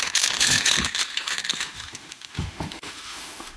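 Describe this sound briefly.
A hooked bass splashing at the surface as it is reeled to the boat.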